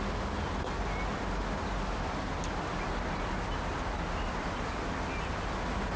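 A single sharp click about half a second in: a croquet mallet striking a ball. A fainter tick follows a couple of seconds later, with birds chirping faintly over steady outdoor background noise.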